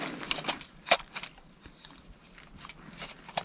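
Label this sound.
rustling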